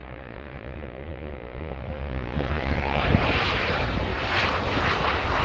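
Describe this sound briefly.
Turbofan engines of a Bombardier CRJ regional jet on its takeoff roll.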